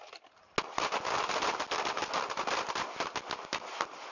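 Several handguns fired at once by a line of shooters: a ragged volley of many overlapping pistol shots that starts about a second in and runs for over three seconds, thinning out near the end.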